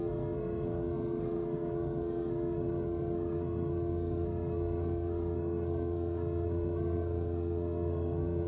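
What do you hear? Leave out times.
Steady drone of a Boeing 717's rear-mounted Rolls-Royce BR715 turbofans heard inside the cabin in flight: low rumble and air noise under two strong steady engine tones.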